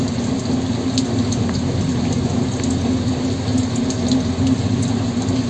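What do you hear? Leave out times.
Light rain pattering, with scattered small drop ticks, heard from inside a motor grader's cab over a steady low hum.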